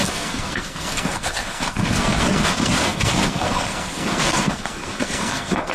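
Rustling of fabric and soft knocks as a military duffel bag is handled, turned upside down and its clothes tipped out onto a table; the loudest rustles come a little under three seconds in.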